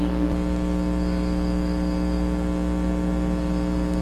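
Steady, quiet electrical mains hum with a stack of even overtones and no other sound.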